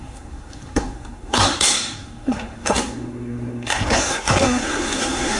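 A few sharp knocks and clatters of produce being handled and dropped into the juicer, then a Nama J2 slow juicer's motor humming steadily from about halfway.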